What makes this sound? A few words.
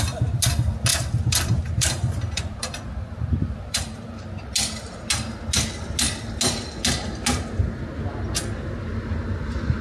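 hammer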